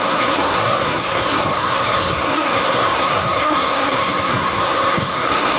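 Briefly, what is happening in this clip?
CNC milling machine running a program, its spindle and end mill giving a steady high whine over a constant machine noise as the tool works around a connecting rod.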